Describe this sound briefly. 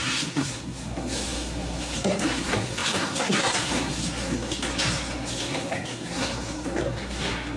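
Water running from a kitchen tap into a sink as dishes are washed by hand, with a handful of sharp clinks of pots and dishes.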